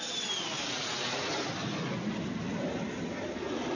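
Two fighter jets passing low overhead with a loud jet roar. A high whine drops in pitch within the first second as they go by.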